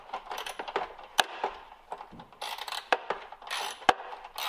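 Socket ratchet clicking in short bursts while a 5/16 shroud bolt is driven in, with a few single sharp metal clicks between the bursts.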